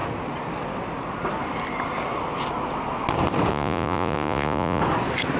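Aerial firework shells bursting: the rumbling echo of an earlier burst fades out, then two sharp bangs in quick succession just past halfway set off a fresh rolling, echoing rumble. A couple of fainter pops follow near the end.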